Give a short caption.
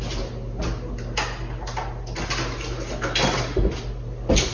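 Kitchen handling sounds: a string of light knocks, clicks and short swishes, a dozen or so spread unevenly, over a low steady hum.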